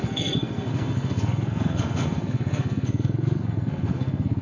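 Motorcycle engine running as the bike rides along, a steady rapid chugging whose pitch drifts up and down slightly.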